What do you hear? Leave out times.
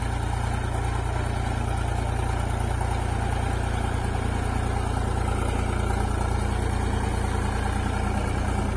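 Swaraj 744 FE tractor's three-cylinder diesel engine running steadily at slow field speed while pulling a sugarcane planter.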